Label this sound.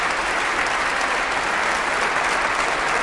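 applause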